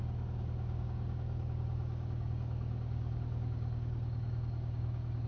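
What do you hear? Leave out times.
Hotpoint Ultima WT741 washing machine spinning a load of towels in its final spin: a loud, steady low hum from the drum and motor. The tub is running without its shock absorbers, which have come off.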